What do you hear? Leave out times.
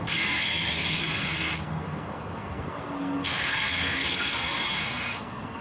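Sydney Trains A set (Waratah) double-deck electric train coming to a stop at a platform.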